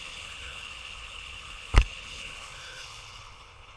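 Wind buffeting the microphone of a camera held out from a tandem paraglider in flight: a steady rushing hiss over a low rumble, with one sharp knock on the camera or its pole about two seconds in.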